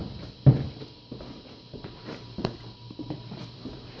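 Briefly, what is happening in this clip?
Footsteps on a hard floor, irregular.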